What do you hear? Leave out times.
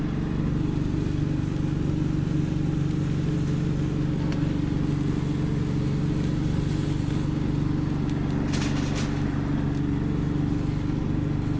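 A small engine running steadily with an even low hum.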